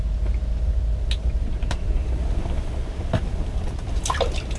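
A few sharp clicks and wet drips from handling a freshly caught bluegill over an ice-fishing hole, with a quick cluster of watery clicks near the end as it goes back toward the water. A low steady rumble runs underneath.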